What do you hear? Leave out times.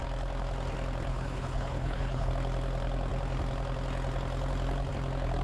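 New Holland T5050 tractor's four-cylinder diesel engine running at low revs just after being started, as the tractor moves off slowly.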